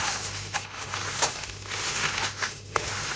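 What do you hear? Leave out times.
A gloved hand mixing a thick lentil and spinach pakora batter in a plastic bowl.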